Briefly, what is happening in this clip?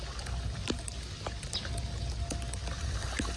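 Floodwater splashing and sloshing as hands pull wet leaves and debris out of a clogged street drain, in bursts over a steady low rumble, with scattered sharp clicks.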